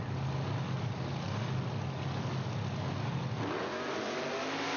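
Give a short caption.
Two supercharged AA/gas drag cars idle loudly at the starting line.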